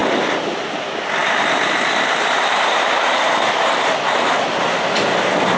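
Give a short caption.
MARC MP36PH-3C diesel locomotive sounding its horn for a grade crossing.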